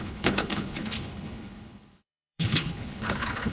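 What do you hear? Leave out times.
Screwdriver clicking and tapping against motherboard screws and the metal of a PC case, with irregular sharp clicks.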